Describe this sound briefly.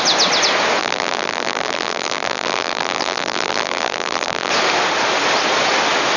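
Steady rushing of stream water flowing under a bridge.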